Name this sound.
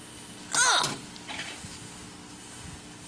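human voice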